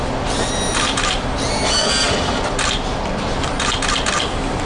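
A vending machine's bill acceptor drawing in paper banknotes, a short mechanical whir several times in a row as the notes are fed in one after another.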